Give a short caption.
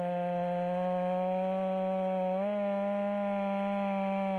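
Big-bore Stihl two-stroke chainsaw running at full throttle while cutting through a large log.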